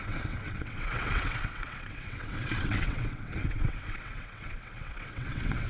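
Skis sliding over groomed snow, a steady rushing hiss with wind buffeting the action camera's microphone.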